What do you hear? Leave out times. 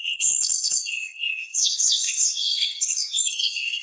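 Male sulingan gunung, a Cyornis blue flycatcher, singing in full voice: a near-continuous run of quick, varied, high whistled phrases that slide up and down.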